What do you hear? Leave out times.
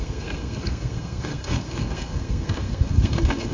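Stiff brush scrubbing dirt off a rusty Corona SCM typewriter, the bristles rubbing over the keys and typebars, with scattered small metal clicks and taps.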